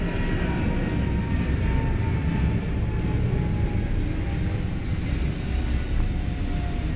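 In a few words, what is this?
engine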